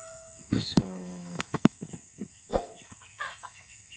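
Chickens calling: a long held call ends in the first moment, then short clucks follow, mixed with a few sharp clicks.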